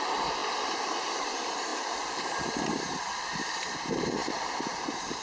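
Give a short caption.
Steady outdoor wash of wind and water noise.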